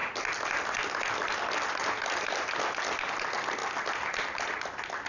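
Audience applauding: many hands clapping densely and steadily, starting suddenly and beginning to die away at the very end.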